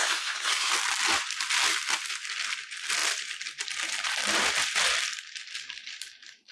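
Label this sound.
plastic wrapping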